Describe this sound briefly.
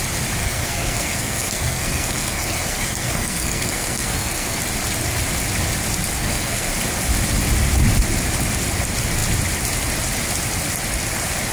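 Steady rain falling on puddled ground and a shallow sheet of muddy runoff, an even hiss.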